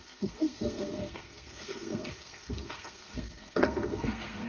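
Fried onions sizzling and crackling in hot oil in a metal pot, stirred with a wooden spoon, the stirring louder about four seconds in.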